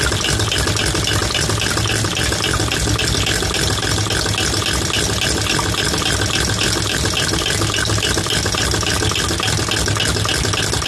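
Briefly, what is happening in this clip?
Water splashing steadily from the brass spout of a 1950s Empire toy water pump into its tray, the pump worked by a Tarot Stirling engine, with an even, rapid clicking from the running engine and pump linkage.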